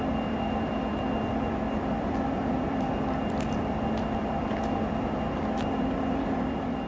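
FrontRunner commuter train's diesel locomotives running steadily as the train passes at a distance, a constant hum with a few faint clicks, fading out at the end.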